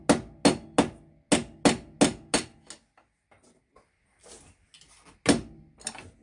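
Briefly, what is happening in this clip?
Hammer striking a screwdriver used as a drift, knocking the notched upper steering-head bearing race out of a BMW F800GS frame from below.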